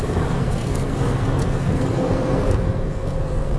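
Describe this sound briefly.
Ford Focus MK2 1.6-litre four-cylinder petrol engine heard from inside the cabin under hard acceleration.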